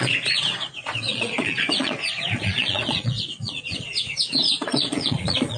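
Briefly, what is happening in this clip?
A crate of young heritage chicks peeping.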